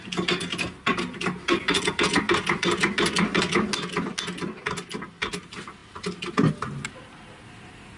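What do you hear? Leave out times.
Steel parts of a wheel hub and bearing being handled on a press bed.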